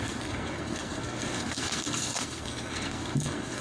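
Plastic bubble wrap rustling and crinkling as it is handled and pulled off an item, with a single sharp click about two seconds in.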